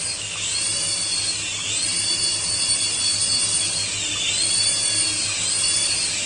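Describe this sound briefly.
Small toy helicopter's electric motors and rotors whining in flight, the pitch swelling up and down over and over as it hovers.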